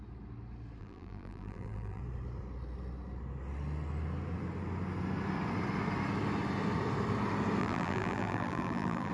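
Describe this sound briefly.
International Harvester 5088 tractor's six-cylinder turbocharged diesel running as the tractor drives off, its note fading with distance.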